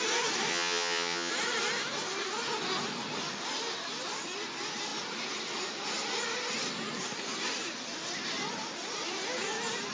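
A field of 1/8-scale nitro RC buggies racing together. Their small two-stroke glow-fuel engines whine at high pitch, many overlapping, rising and falling as the buggies accelerate and brake around the track.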